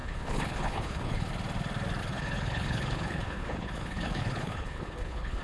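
Small motorcycle's engine running steadily as it is ridden slowly, under a steady rush of road and wind noise. The engine has been running almost without oil for about a week, and the rider finds its sound unusual.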